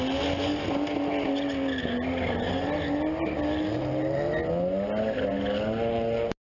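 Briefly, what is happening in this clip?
BMW Z3 roadster's engine revving up and down through a drift, with tyre squeal, heard from inside the open car.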